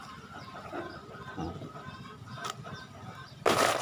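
Handling noise from a folded woven polypropylene planter bag held close to the microphone: faint rustles, then one brief loud rustle near the end.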